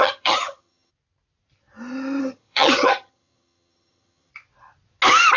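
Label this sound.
cough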